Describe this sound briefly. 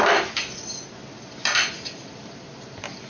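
A steel pin punch struck with a big screwdriver used as a hammer, driving out the trigger-unit retaining pins of a Weihrauch HW80 air rifle action.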